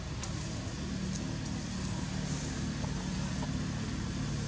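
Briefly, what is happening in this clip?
Steady low engine hum, with scattered faint clicks over it.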